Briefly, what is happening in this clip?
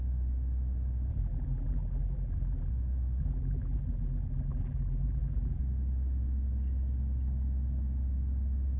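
Diesel locomotive of a narrow-gauge mountain train running steadily under way, heard from the driver's cab: a loud, constant low engine drone with running noise.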